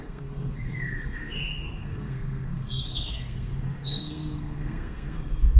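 Woodland birds singing, a string of short whistled notes and falling chirps, over wind buffeting the microphone, which gets louder near the end.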